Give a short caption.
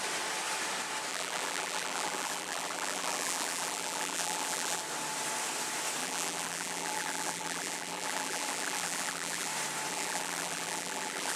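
A motorboat's engine running at a steady cruising drone with a constant hum, over the rush of water and wind against the hull.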